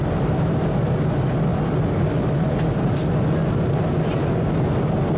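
Steady cabin noise inside an Airbus A330-200 airliner in flight: an even drone of engines and airflow, heaviest low down. A faint click about three seconds in.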